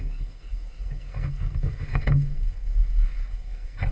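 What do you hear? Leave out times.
Climbing rope and lanyard scraping and rubbing against an aspen trunk, with irregular knocks and clicks of gear.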